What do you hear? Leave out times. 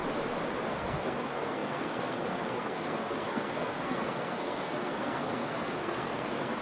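Steady rain falling, an even hiss that holds unchanged throughout.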